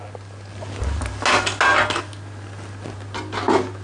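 Metallic knocks and clatter from handling a steel PC tower case and its removed side panel: a couple of sharp knocks about one and a half seconds in, then another near the end.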